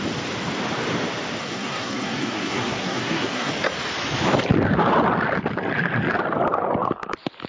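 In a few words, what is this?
water slide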